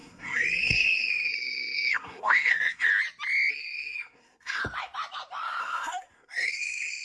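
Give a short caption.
A young woman screaming in panic after a wasp sting.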